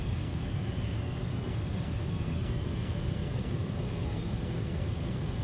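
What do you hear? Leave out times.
Steady cabin noise of a helicopter in flight: a deep, even drone of engine and rotor, with a faint high steady whine over it, heard inside the cabin.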